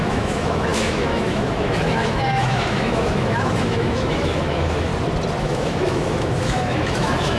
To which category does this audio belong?
Soundscapes > Urban